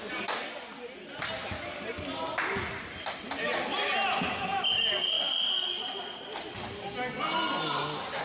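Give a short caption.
Basketball being dribbled on a gym floor amid spectators' talk and shouts during a youth game.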